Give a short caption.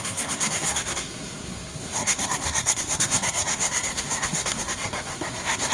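Coloured pencil shading on paper in quick back-and-forth strokes, faint, stopping briefly a few times.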